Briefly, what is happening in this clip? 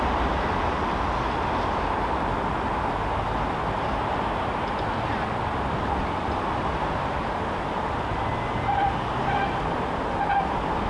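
Diesel engine of an InterCity 125 (HST) power car running as the train pulls away and draws off into a tunnel, the rumble fading slowly.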